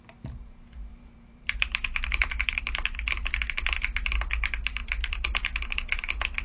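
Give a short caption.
Vega custom mechanical keyboard with a POM plate, stock Laguna Blues switches, lubed TX AP stabilizers, full foam mods and JTK Night Sakura keycaps, typed on fast and continuously in a sound test.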